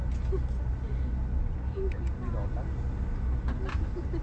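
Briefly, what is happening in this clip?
Cabin noise of a Bombardier CRJ1000 taxiing: a steady low rumble from the rear-mounted turbofans at taxi power and the wheels on the taxiway, with a faint steady whine. Occasional small knocks and rattles from the cabin.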